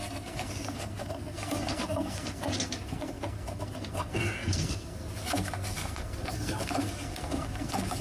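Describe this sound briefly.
Paper dust bag being flattened and pushed by hand into a steel dust-collector drum: scattered rustles and taps, with a few sharper knocks against the metal, over a steady low hum.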